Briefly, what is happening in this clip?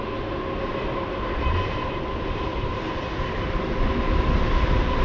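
Black Mesa & Lake Powell electric coal train passing, its wheels rumbling along the rails with a steady high whine.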